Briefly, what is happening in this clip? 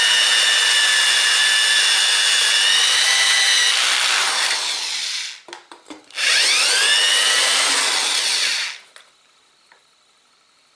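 Cordless drill running a core bit through the wall of a ceramic pot kept wet with water from a pressed sponge: a motor whine over a grinding hiss.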